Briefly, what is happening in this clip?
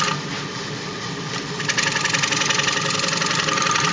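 Wood lathe running steadily while a scraper cuts across the face of a 17-inch Jatoba (Brazilian cherry) cutting-board blank, smoothing the surface and taking out tool marks.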